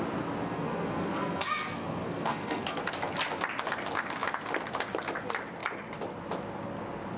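A child's short, sharp kiai shout about one and a half seconds in, then a few seconds of scattered clapping from a small group that dies away.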